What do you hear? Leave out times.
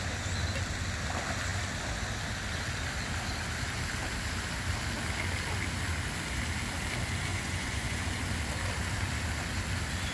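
Steady outdoor background noise: an even rushing hiss with a low rumble underneath, with a few faint short high sounds here and there.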